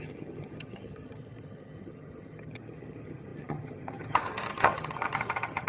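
A dragonfly on brick paving, its wings fluttering and clattering against the brick. After a faint background, this comes as a rapid, rattling run of ticks over the last two seconds or so.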